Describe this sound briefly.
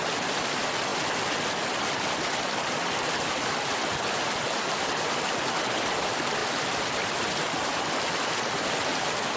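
Shallow rocky stream rushing over stones and small cascades, a steady, unbroken rush of water.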